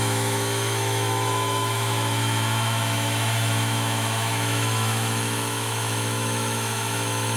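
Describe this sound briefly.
Home-built EMDR magnet motor generator running steadily under load: a constant electric hum with a rapid buzz, the buzz coming from the piezo discs wired in series with the generator coils. Its flywheel is slightly out of balance and its bearing is slowly wearing out.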